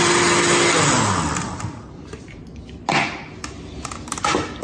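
Oster blender with a glass jar running on yogurt sauce, switched off about a second in; the motor winds down and falls quiet over the next second. A few sharp clunks follow as the glass jar is handled and lifted off the base.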